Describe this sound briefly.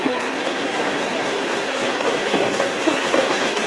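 Freight train of covered hoppers and tank cars rolling past close by.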